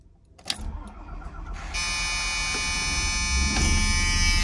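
Motorhome engine starting on the key after a click about a second in, then running. From about two seconds in, a steady high-pitched low-air warning alarm sounds over it: air-brake pressure is low because the rig has sat and lost most of its air.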